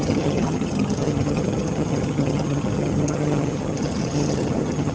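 Boat engine idling, a steady low hum, under a constant wash of wind and water noise.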